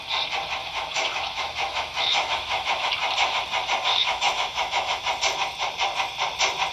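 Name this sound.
model train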